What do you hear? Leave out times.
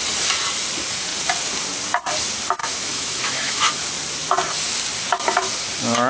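Pork chops sizzling steadily on the steel cooktop of a Blackstone 36-inch flat-top griddle.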